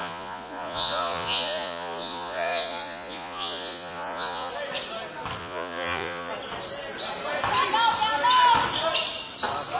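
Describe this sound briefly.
Live basketball play in a gym: sneakers squeaking in short bursts on the hardwood floor, the ball bouncing, and players calling out indistinctly, all echoing in the large hall.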